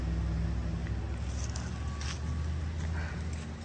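Car engine idling, a steady low hum heard from inside the cabin, slowly fading.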